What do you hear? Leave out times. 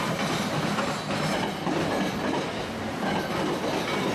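Metra commuter train of stainless-steel bilevel cars passing close by, its wheels clacking steadily over the rail joints.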